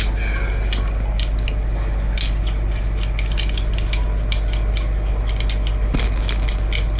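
Fine hose spray hissing over a scuba regulator as it is rinsed and turned in the hands, with scattered small clicks and taps of plastic and metal and one sharper knock about six and a half seconds in.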